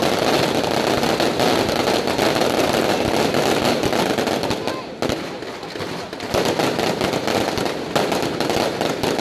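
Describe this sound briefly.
Aerial fireworks going off in rapid, dense volleys of bangs and crackling that barely pause.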